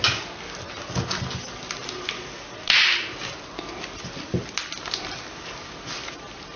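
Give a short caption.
Crunchy floam slime, blue slime full of polystyrene foam beads, being squeezed and kneaded by hand.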